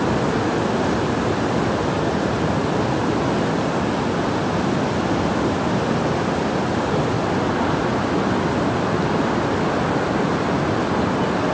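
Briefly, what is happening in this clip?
Floodwater rushing fast over a street: a steady, unbroken noise of flowing water.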